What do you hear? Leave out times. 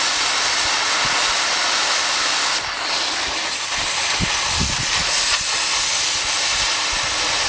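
Oxy-fuel cutting torch hissing steadily as its cutting jet burns through the thick steel of an excavator bucket ear, throwing sparks.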